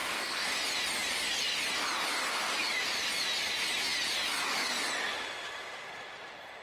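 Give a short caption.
TGV Réseau high-speed electric trainset passing close at speed: a loud rush of air and steel wheels on rail.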